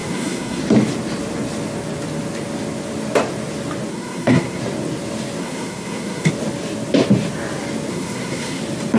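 Irregular short knocks and clunks of hands and objects striking the inside of an under-sink cabinet, about seven of them spaced a second or two apart, over a faint steady hum.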